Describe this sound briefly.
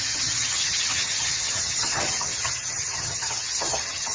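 Mushrooms, bacon and onion sizzling in a frying pan just splashed with red wine, with a spatula stirring and scraping the pan in short clicks and scrapes. The sizzle eases slightly as it goes.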